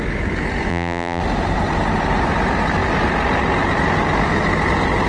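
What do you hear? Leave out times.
Heavy diesel lorry engines running as the lorries move slowly past.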